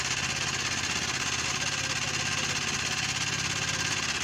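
An engine running steadily at idle, with a quick, even beat.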